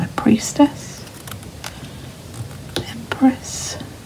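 Tarot cards being handled and laid one on another on a cloth: a few soft taps, and a brief slide of card over card near the end. A few quiet murmured words come between them.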